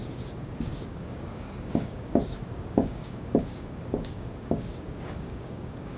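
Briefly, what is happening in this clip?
Dry-erase marker writing on a whiteboard.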